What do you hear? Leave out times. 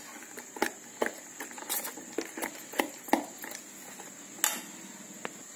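Thick, stiff rice-and-jaggery batter being stirred in a stainless steel bowl with a metal spoon.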